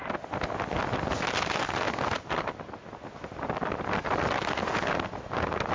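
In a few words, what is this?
wind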